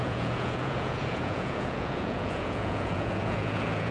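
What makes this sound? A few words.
engine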